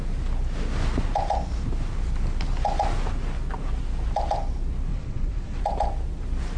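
Smartphone ScripTalk prescription-reader app beeping while held against a prescription label to scan its RFID tag: a short double beep repeating about every second and a half, four times.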